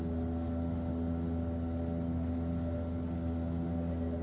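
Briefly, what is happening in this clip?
Outboard motor of a small aluminium boat running steadily at cruising speed, its pitch holding constant throughout, with water rushing and splashing along the hull.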